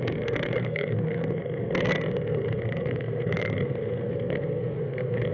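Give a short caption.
Wind rushing over the microphone of a bicycle-mounted camera, with road rumble and the mount rattling over bumps as it rides along a country road.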